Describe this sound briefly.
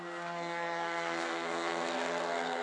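Desert Aircraft DA-85 single-cylinder two-stroke petrol engine and propeller of a 40% scale Giles 202 model aerobatic plane, running in flight with its pitch rising and falling through the manoeuvres.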